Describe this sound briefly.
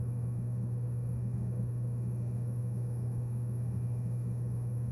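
A steady low hum.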